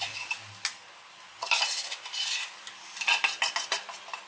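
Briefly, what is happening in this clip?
Irregular clinks and scrapes of a utensil against a metal blender jug as thick fruit-and-onion puree is emptied out of it.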